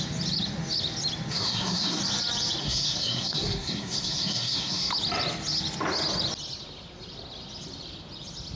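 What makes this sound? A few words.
bird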